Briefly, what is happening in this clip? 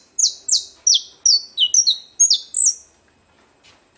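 A songbird singing two runs of quick, high notes that each slide downward.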